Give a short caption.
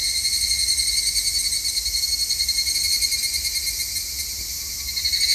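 Higurashi (evening cicada, Tanna japonensis) singing a high, rapidly pulsing trill in repeated phrases that swell and fade.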